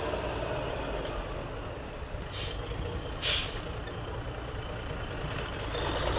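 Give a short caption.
American cab-over semi truck's diesel running through open straight-pipe exhaust stacks.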